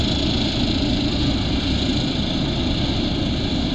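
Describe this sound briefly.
Ammann ASC100 single-drum roller's diesel engine running steadily as the compactor drives over loose aggregate.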